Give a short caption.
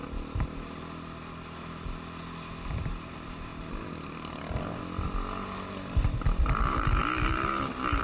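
Off-road vehicle engine heard from the rider's helmet.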